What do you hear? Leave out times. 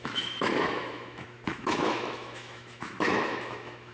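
Tennis balls struck with rackets in a steady rally.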